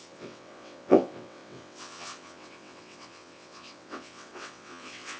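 Palette knife stirring thick texture paste and green paint in a small plastic container: soft scraping and squishing with scattered clicks, and one sharp knock about a second in.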